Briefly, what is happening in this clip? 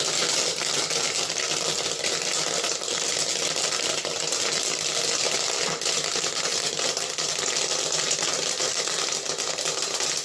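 Popcorn kernels popping fast in the stirred, gas-heated kettle of a popcorn machine, a dense continuous crackle of pops.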